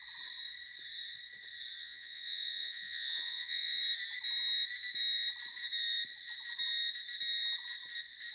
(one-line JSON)
{"title": "金龍山曙光, Yuchi Township - In the woods", "date": "2016-05-18 05:28:00", "description": "In the woods, Bird sounds, Cicada sounds\nZoom H2n MS+XY", "latitude": "23.90", "longitude": "120.91", "altitude": "771", "timezone": "Asia/Taipei"}